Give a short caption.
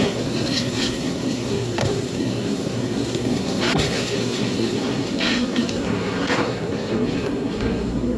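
Small breakfast patties sizzling in a frying pan, with a metal slotted spatula scraping and clicking against the pan as they are turned and pressed. A handful of sharp clacks stand out.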